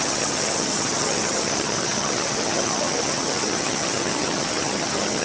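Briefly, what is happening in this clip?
Steady, even rush of falling and flowing water from a waterfall and stream.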